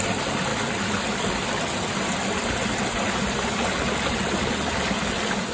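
Stream water rushing over rocks in a small cascade, a steady rush of water.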